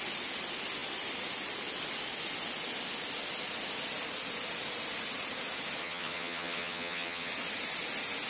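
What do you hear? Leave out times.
Steady rushing of a waterfall cascading down a rock face.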